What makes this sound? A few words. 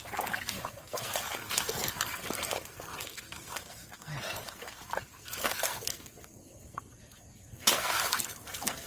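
water splashing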